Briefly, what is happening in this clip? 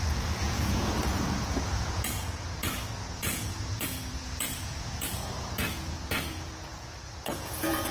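A hand hammer beating on an old steel safe, knocking out the concrete fill between its outer jacket and inner wall.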